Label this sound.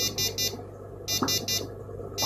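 buzzer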